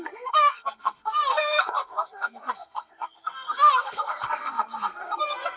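Chickens clucking in a quick, uneven run of short calls, with a louder call about three and a half seconds in.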